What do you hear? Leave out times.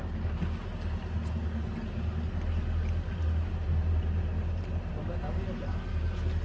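Steady low rumble of the fishing boat's engine idling, with wind noise.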